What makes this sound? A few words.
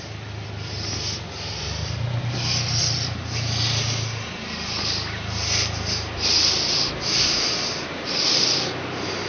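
breathing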